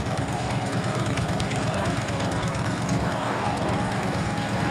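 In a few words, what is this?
ultralight aircraft engine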